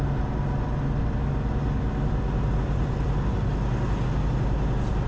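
Semi truck's diesel engine running steadily at low speed, a deep drone heard from inside the cab, with road and cab noise over it.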